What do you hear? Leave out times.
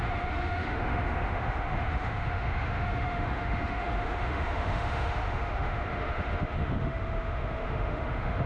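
Ariel Rider D-Class e-bike riding at speed.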